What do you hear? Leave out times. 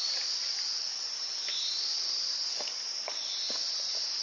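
Steady high-pitched insect chorus.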